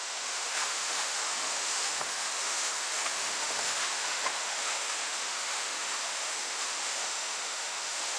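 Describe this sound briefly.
Whitewater of a river rapid rushing around a kayak, with occasional splashes from paddle strokes.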